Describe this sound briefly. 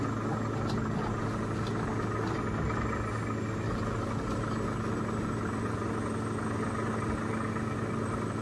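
Steady engine idle: a low, even drone with a constant hum above it. It is the engine sound that goes with the RC excavator as it digs soil.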